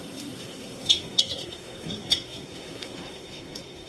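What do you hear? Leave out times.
A few light metallic clinks, scattered and irregular, as the barrel nuts are handled and set onto the cylinder studs of a Yamaha RX135 engine.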